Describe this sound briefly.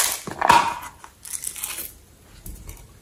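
Small plastic containers being handled, opened and set down, and glitter and sequins tipped out of a small clear plastic cup onto slime.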